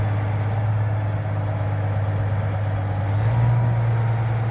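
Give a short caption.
Cat D10T2 crawler dozer's C27 V12 diesel engine running steadily with a deep, even note.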